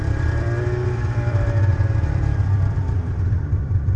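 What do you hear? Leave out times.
Snowmobile engine running under throttle.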